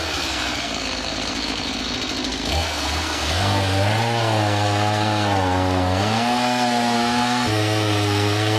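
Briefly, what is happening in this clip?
A dirt bike's engine runs as it is ridden slowly along a rough trail.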